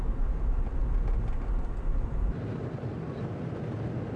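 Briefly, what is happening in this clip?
Cabin noise of a Honda S660 on the move: a steady low rumble of road, wind and the small turbocharged three-cylinder engine.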